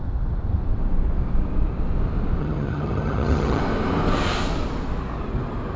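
City street traffic rumbling steadily, with a short hiss of a bus's air brakes about three and a half seconds in.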